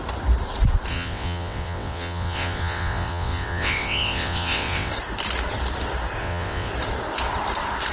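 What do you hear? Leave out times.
Small songbirds giving short, high chirps now and then at a garden feeder, with scattered light clicks and taps between them.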